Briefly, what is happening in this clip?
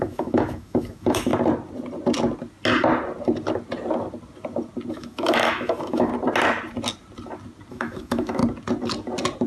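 Phillips screwdriver turning small screws out of a MIP robot's plastic body, with irregular clicks, scrapes and knocks of the plastic casing being handled on a wooden table.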